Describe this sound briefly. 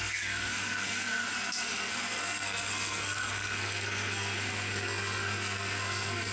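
Metal lathe running with a long harvester auger spinning in its chuck: a steady low hum.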